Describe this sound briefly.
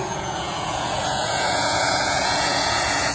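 Small gas turbine of a 1/5-scale BVM F-16 model jet running as it taxis, a steady rush with a high thin whine.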